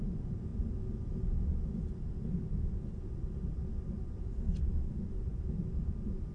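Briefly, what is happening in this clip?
Running noise heard from inside a Seibu 001-series Laview limited-express train at speed: a steady low rumble of wheels on rail, with a faint steady hum over it.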